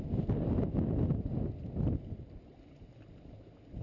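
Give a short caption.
Typhoon wind buffeting the camera's microphone, with the swish of shallow floodwater underneath.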